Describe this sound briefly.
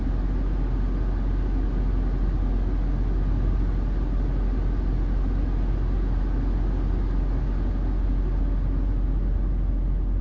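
Steady drone of a heavy vehicle's engine with tyre and road noise, heard from inside the cab while driving slowly on a snow-covered motorway.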